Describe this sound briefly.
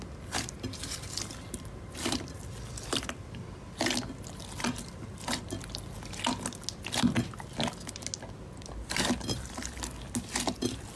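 Slime being kneaded and pressed by hand: blue slime packed with white foam beads.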